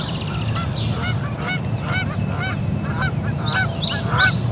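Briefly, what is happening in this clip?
Wild birds calling.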